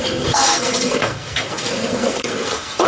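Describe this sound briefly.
Cow-shed sounds: a few sharp knocks and clinks, among them a metal pail, over low, uneven animal sounds.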